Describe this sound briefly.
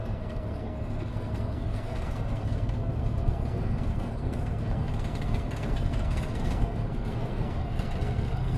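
Mercedes-Benz Citaro C2 Ü Hybrid bus with a Voith automatic gearbox, heard from the passenger cabin while driving: a low engine and drivetrain rumble with a faint whine that rises slowly in pitch, and scattered rattles and clicks from the cabin fittings.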